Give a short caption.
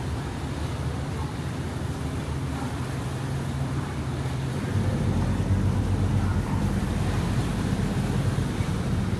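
Catamaran ferry's diesel engines running steadily as it pulls away from the pier, with its propellers churning the water astern.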